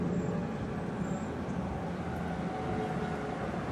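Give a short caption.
Street traffic on wet roads: tyre hiss swells and fades as vehicles pass.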